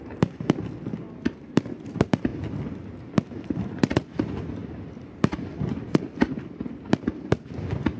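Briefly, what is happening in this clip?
Aerial firework shells bursting in a large display: dozens of sharp bangs in quick, irregular succession over a continuous rumble.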